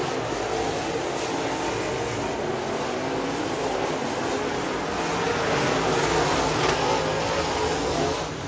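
A pack of dirt late model race cars' V8 engines racing around a dirt oval, a steady roar with engine pitch rising and falling as the cars go through the turns.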